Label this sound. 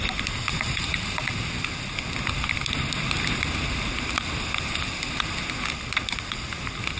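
rain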